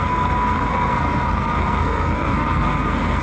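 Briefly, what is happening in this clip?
Wind rushing over a Skywalker FPV plane gliding with its electric motor throttled off, heard on the onboard camera's microphone. A thin, steady whine runs through it and drifts slowly lower in pitch.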